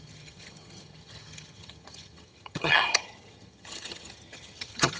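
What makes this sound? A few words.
hand tools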